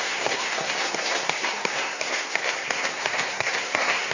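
Audience applauding: many people clapping steadily in a full hall.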